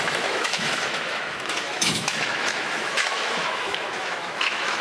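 Ice hockey in play: repeated sharp clacks of sticks and puck, with a duller thud about two seconds in, over steady arena noise.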